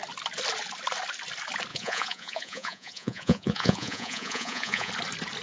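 Water sloshing and trickling as a gold pan of river gravel is swirled and washed out in the river, with a few dull knocks a little past halfway.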